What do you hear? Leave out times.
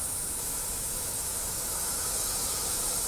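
Gravity-feed airbrush spraying paint: a steady, unbroken hiss of compressed air.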